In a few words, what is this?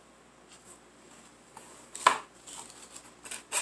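sandpaper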